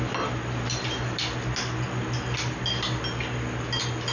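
Spoons clinking and scraping against soup bowls in irregular light taps while several people eat noodle soup, over a steady low hum.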